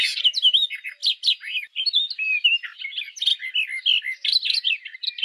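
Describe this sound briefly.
Birds chirping and twittering in a busy run of quick, varied calls.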